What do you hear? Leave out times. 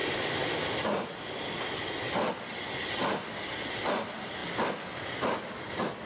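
Steam locomotive starting a train away.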